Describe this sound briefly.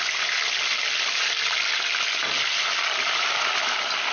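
Chicken pieces frying in hot oil in a stainless steel pot: a steady, dense sizzle full of fine crackles.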